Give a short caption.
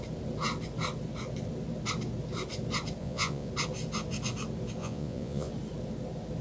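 Felt tip of an alcohol-based Touch twin marker rubbing on paper in many short, quick strokes while colouring in, faint over a low steady hum.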